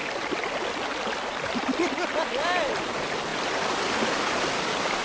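Water rushing down a miniature concrete channel between model brick piers, a steady rushing flow. A few short pitched tones that rise and fall come through about one and a half to two and a half seconds in.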